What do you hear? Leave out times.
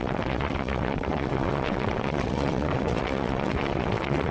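Wind buffeting the microphone over the running noise of a moving train.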